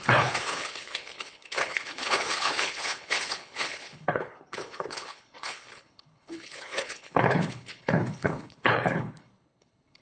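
Parchment paper crinkling and rustling as it is pressed and folded into a ceramic baking dish, in uneven spells with a short pause near the end.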